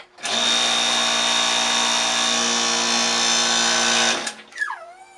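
Electric hydraulic press pump running steadily for about four seconds as the ram presses an embossed metal piece flat, then shutting off abruptly. A cat meows near the end.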